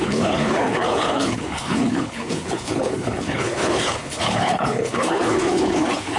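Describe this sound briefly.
Tigers fighting, snarling and roaring in long bouts with short breaks.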